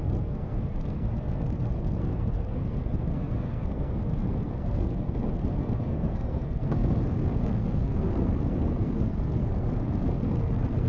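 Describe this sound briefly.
Motorcycle riding at steady road speed: heavy wind rush buffeting the helmet or bike-mounted microphone, with engine and road noise underneath.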